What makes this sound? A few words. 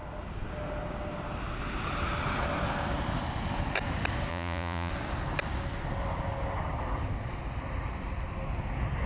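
jet airliner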